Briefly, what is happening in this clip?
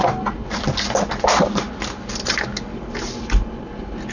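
Packaging and wrappers being handled and crumpled, in irregular bursts of crinkling and rustling with scattered light clicks and taps.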